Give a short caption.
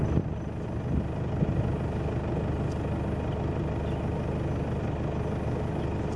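A car's engine idling steadily, heard from inside the car through an open window.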